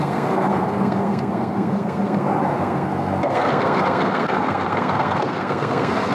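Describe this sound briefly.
Small boat's outboard motor running at idle.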